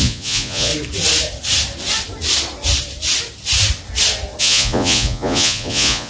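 Soft rhythmic scuffing and rubbing with each step as someone walks across stone paving, an even swish about two to three times a second.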